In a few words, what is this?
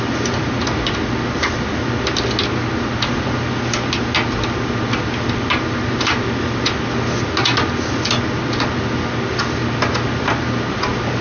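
banjo tension hooks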